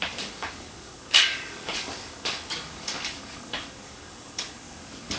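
Scattered small clicks and knocks of exercise gear being handled and a metal chin-up bar being gripped, with one louder clink that rings briefly about a second in.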